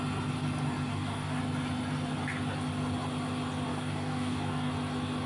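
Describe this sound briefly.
Steady low hum of a fan or electrical appliance.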